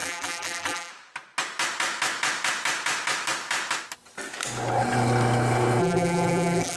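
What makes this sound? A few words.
hammer, drill press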